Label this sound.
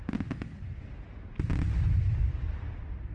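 fireworks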